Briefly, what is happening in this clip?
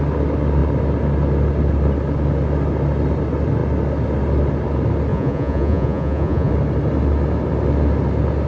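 2018 3-ton Bard wall-mount heat pump running steadily in cooling mode: a constant low hum with an even, airy rush over it, with no change in speed or level.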